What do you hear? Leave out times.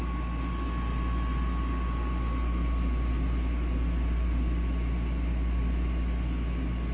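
Steady low rumble of a passenger train running, heard from inside the carriage.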